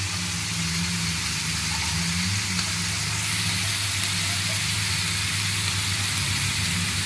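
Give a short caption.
Chopped eel frying in an aluminium wok with a steady sizzle.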